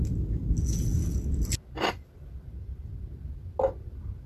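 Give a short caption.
Hand-twisted pepper grinder cracking peppercorns.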